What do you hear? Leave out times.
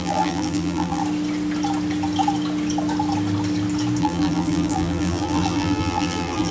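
Aquarium water trickling and dripping in small irregular ticks, over a steady low electric hum from the tank's equipment.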